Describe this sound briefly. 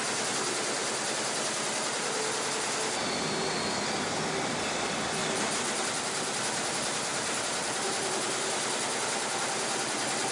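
Multi-head computerised embroidery machine running, its row of needle heads stitching together in a loud, steady mechanical racket.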